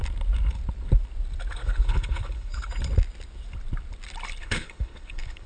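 Knocks and handling bumps on the plastic hull of a sit-on-top kayak: two sharp thumps, about a second in and again two seconds later, over a low rumble of movement against the hull.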